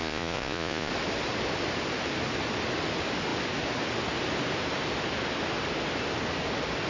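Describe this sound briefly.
Steady rush of river water pouring over a low weir.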